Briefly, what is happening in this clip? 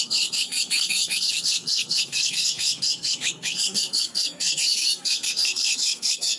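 Javan myna nestling begging for food: a loud, rapid, harsh stream of short high calls, broken only by a few brief pauses.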